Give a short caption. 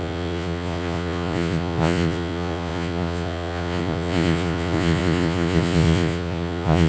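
Juki high-speed lockstitch industrial sewing machine running with a steady low hum.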